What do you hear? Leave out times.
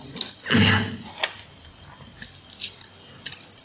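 Plastic clicks and knocks from a magnetic contactor being taken apart by hand, as its housing, coil and parts are pulled loose and set down.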